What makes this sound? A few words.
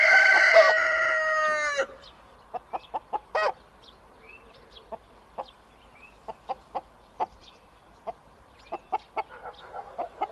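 chicken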